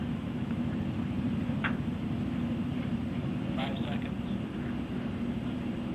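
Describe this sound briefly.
Steady low rumble and hum on a band-limited launch-control voice loop, with three short, faint fragments of voice.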